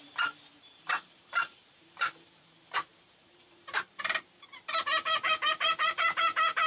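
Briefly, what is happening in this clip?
Junglefowl clucking, played as a lure call.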